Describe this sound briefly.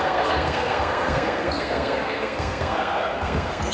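Basketball game in a large echoing gym: the ball bouncing, sneakers squeaking on the hardwood court, and players and spectators shouting.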